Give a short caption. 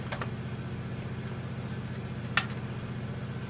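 A steady low hum with a handful of short sharp clicks and taps scattered through it, from a silicone mold being handled on a metal baking tray while set Jell-O is pressed out of it.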